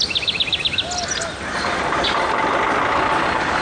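Birds chirping in quick runs of repeated notes for about the first second, then steady street-traffic noise swells in and holds, with a thin steady tone running through it.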